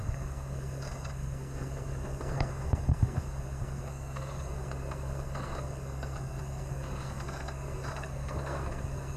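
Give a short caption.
Kiddie train rolling along its track: a steady low hum under light clicking and rattling.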